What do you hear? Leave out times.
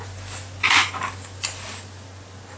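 Pen scratching faintly on paper while a small circle is drawn.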